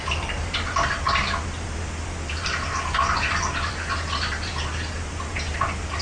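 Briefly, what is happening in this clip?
Blended canary seed milk being poured and dripping through a strainer, faint.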